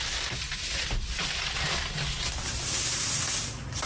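Plastic takeout bags rustling and crinkling as they are dug through and handled, with a sharp click about four seconds in, over a low steady rumble.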